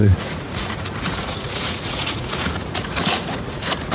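Crystal apple cucumber leaves and vines rustling under a hand, a soft irregular crinkling with a few sharper crackles about three seconds in.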